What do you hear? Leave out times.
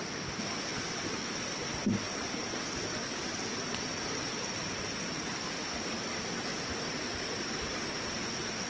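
Steady outdoor natural ambience.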